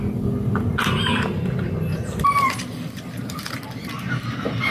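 A few short animal calls in the background: brief pitched cries about one and two and a half seconds in, then a longer call with a falling pitch near the end.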